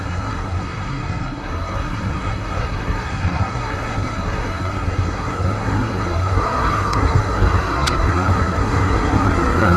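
Motorcycle engine running at speed on the road, with wind noise on the camera microphone, growing gradually louder. A single sharp click about seven and a half seconds in.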